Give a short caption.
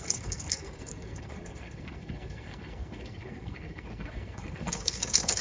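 Automatic car wash brushes and water spray working over the car, heard from inside the cabin.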